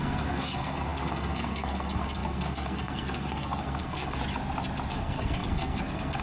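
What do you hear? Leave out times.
Miniature crawler dozer's engine running steadily while it works stone.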